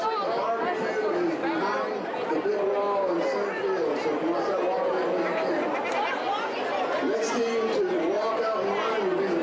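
A crowd of young ballplayers chattering and calling out all at once, a steady mass of overlapping voices with no one speaker standing out.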